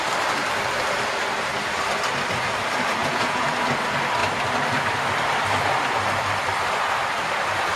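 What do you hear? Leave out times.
Model railway train running along the track.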